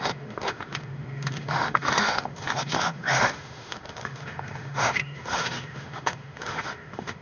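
A hand working a dry mix of flour, spices and chopped raw potato in a metal bowl, giving irregular scraping and rustling as the fingers dig through the mix and scrape the bowl.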